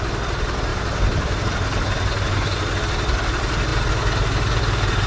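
Small truck's engine running steadily while driving at highway speed, heard from inside the cab as a low drone mixed with road noise; it runs smoothly.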